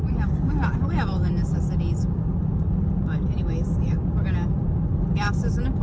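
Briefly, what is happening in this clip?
Steady low road and engine rumble inside the cabin of a moving car, with voices talking over it.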